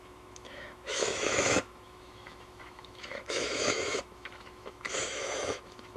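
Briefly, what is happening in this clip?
Eating ramen noodles.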